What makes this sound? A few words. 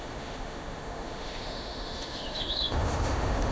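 campfire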